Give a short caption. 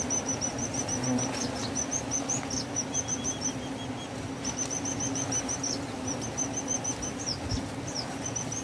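A high, shrill insect trill runs almost without pause, broken by short gaps, over a low steady hum. Branches and leaves rustle now and then.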